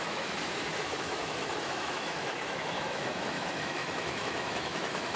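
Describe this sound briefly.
Freight cars of a long train, mostly covered hoppers, rolling steadily past close by: continuous steel-wheel-on-rail noise.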